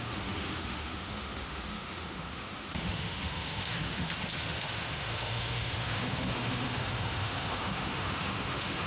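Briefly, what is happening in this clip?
OO gauge model train, a Gresley A4 locomotive hauling a rake of Pullman coaches, running on the layout's track. A steady low motor hum sits under the rattle of the wheels over rail joints and points.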